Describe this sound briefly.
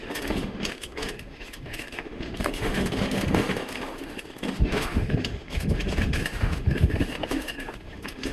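Hardtail mountain bike rattling down a rough dirt trail: a constant clatter of chain and frame knocks with rapid, irregular clicks over the rush of tyres on dirt.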